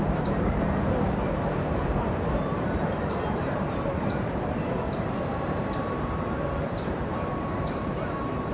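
Mountain forest ambience: a steady high-pitched insect drone, with short falling chirps repeating about once a second from about three seconds in, over a low rush of noise.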